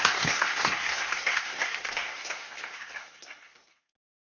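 Audience applauding. The clapping fades out and ends in dead silence about three and a half seconds in.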